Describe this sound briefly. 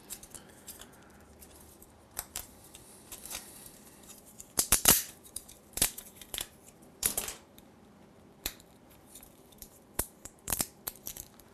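Irregular sharp snaps and clicks of support material being broken and pried off 3D-printed Z-ULTRAT plastic parts by hand and with a small metal tool.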